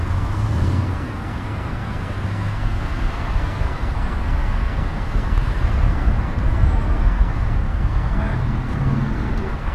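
City street traffic noise, a steady rumble of passing cars, with people talking nearby, their voices clearest near the end.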